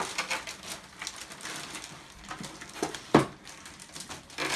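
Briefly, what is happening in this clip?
Plastic wrapping crinkling and cardboard packaging rustling as a label printer is lifted out of its box and unwrapped, in irregular handling noises with a few sharp knocks.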